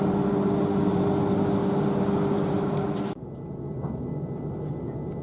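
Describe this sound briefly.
Class 387 Electrostar electric multiple unit running into the platform: a steady electric hum of several tones over wheel-and-rail rumble, growing louder as it draws alongside.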